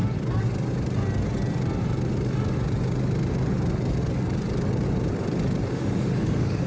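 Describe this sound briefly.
Motorised snow tow's engine running steadily as it pulls a sled along a snowy road, with the rumble of the ride over the snow.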